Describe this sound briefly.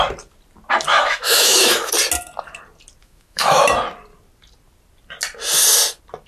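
A man coughing and blowing out hard breaths, about six short bursts.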